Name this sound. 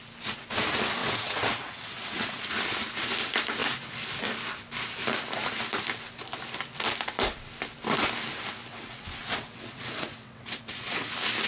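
bubble wrap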